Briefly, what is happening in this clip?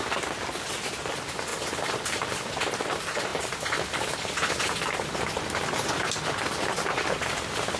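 Steady rain falling, an even patter of many small drops.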